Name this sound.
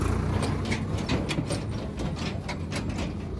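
tractor engine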